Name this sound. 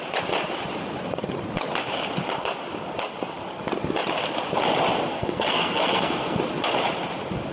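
fireworks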